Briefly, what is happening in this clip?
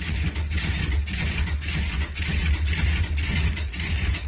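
Electric outsole stitching machine running, its motor humming under a rapid, even clatter of stitches as a new leather sole is stitched onto a shoe.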